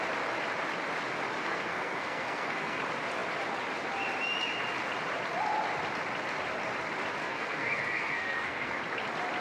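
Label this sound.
audience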